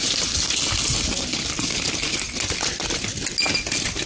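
A flock of sheep and a shepherd walking on loose gravel and stones: irregular crunching and clicking of hooves and footsteps, with one sharper click about three and a half seconds in.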